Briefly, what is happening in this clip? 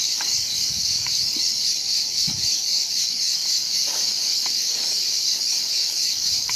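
A steady, high-pitched insect chorus, pulsing slightly.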